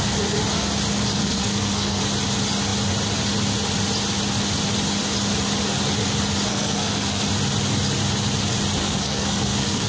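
Steady background noise with a constant low hum and no distinct events.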